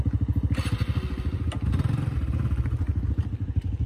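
Small motorcycle engine running with a fast, even pulsing beat. A brief rattle comes about a second in, and the engine note swells for a moment around two seconds in.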